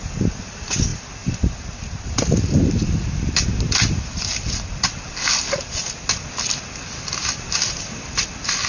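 Coconut husk being torn off on a husking stake: irregular sharp cracks and snaps as the fibrous husk splits away from the nut, the loudest about three and a half seconds in.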